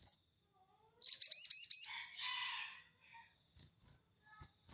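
Olive-backed sunbird calling: two short, high chirps, then about a second in a quick run of sharp, high whistled notes lasting about a second, followed by a lower buzzy trill and a few faint chirps.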